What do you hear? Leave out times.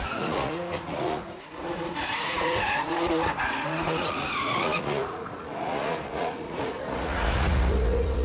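A car doing donuts: its tyres squeal in wavering bursts while the engine revs hard.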